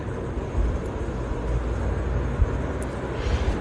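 A low, steady rumble of background noise with no speech, and one faint tick about three seconds in.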